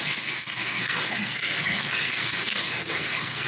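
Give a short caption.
Pork belly slices and whole garlic cloves sizzling steadily on a hot tabletop grill plate, with a few small crackles.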